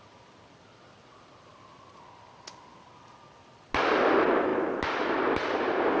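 Three gunshots close together: one about three and a half seconds in, then two more within about a second and a half. Each is followed by a loud rolling echo that slowly dies away.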